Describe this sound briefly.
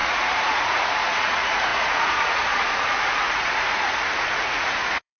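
Audience applauding.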